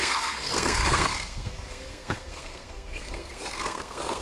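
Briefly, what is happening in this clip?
Small brushless 4WD RC car driving off-road.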